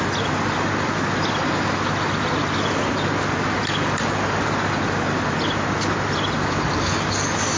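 Steady outdoor background of distant city traffic rumble, with faint bird chirps and two sharp knocks in quick succession about three and a half seconds in.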